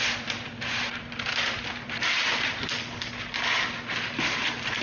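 Parchment paper being pulled off its roll from the box and unrolled, rustling and crinkling in uneven bursts, loudest right at the start and again about two seconds in.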